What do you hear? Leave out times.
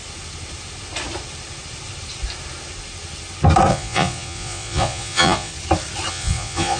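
Chopped onions frying gently in oil in a non-stick pan with a faint sizzle.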